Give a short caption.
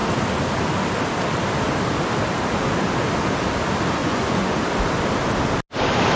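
Steady rushing of a big, fast-flowing river: a dense, even noise with no separate events. It drops out for an instant late on and resumes.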